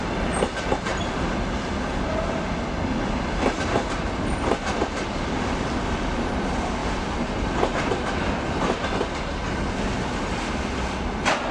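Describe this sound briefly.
Container train of loaded flatcars rolling past: a steady rumble of wheels on rail, with irregular sharp clicks and knocks as the wheelsets run over the rail joints.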